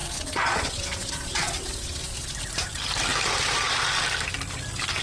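Water splashing as live snails are stirred and rinsed by hand in a metal basin, over a steadily running small waterfall. From about three seconds in there is a longer, louder rush as a basket of snails is tipped into the water.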